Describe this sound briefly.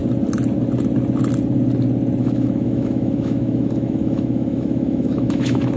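Doritos tortilla chips crunching as they are bitten and chewed close to the microphone.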